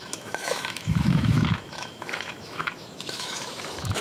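Steel spoon stirring and scraping chopped vegetable salad in a stainless steel bowl: a run of irregular clicks and scrapes. About a second in there is a short low rumble.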